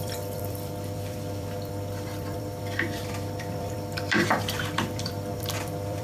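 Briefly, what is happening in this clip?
Pot of duck stew simmering, the broth bubbling softly with a few louder bursts of bubbles, over a steady hum.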